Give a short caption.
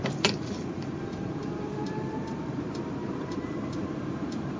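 Workbench handling.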